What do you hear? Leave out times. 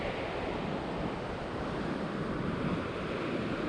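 Small sea waves breaking and washing up a sandy beach.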